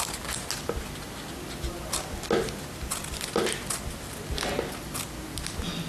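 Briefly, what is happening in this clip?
Small scissors snipping a folded paper strip into a fine fringe.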